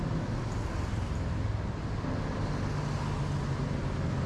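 Steady road traffic noise: a low rumble with a hiss over it.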